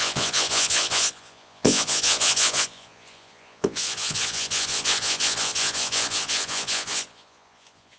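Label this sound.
sandpaper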